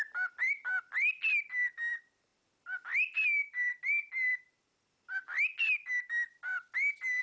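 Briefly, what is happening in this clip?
Cockatiel whistling.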